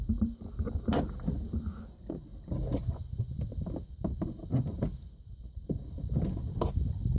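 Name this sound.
handling noise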